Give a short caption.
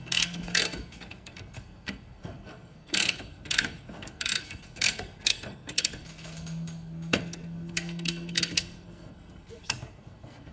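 Hand socket ratchet clicking in several quick bursts with short pauses between, as nuts holding a brake master cylinder to its booster studs are run down and tightened.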